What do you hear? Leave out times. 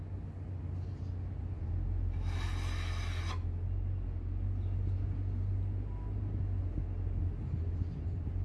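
A steady low rumble.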